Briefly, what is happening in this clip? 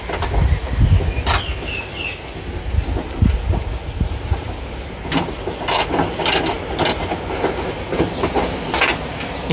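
Hand ratchet with a 10 mm socket and extension clicking in short runs as a bolt is undone, mixed with metal clinks and knocks from handling the tool.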